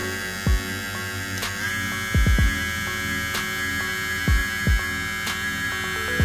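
Kemei KM658 cordless hair trimmer running with a steady motor hum. About one and a half seconds in it is switched to a faster speed setting and the pitch steps up slightly. A few deep thumps sound over it.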